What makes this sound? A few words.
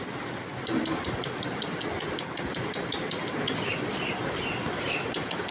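budgerigar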